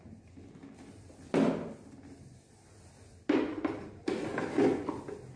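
Knocks of a stainless-steel mixer-grinder jar and its lid being handled and set onto the mixer base: one sharp knock about one and a half seconds in, then three more in quick succession from about three and a half seconds.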